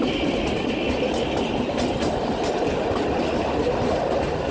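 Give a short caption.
Kalka–Shimla narrow-gauge toy train running.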